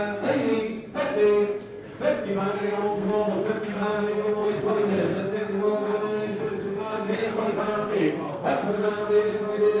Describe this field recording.
Auctioneer at Farm machinery and Tractor sale ... auctioneer has headset mic ... his assistant carries a small amplifier ... voices ... recorded with lavalier mics clipped to baseball cap ...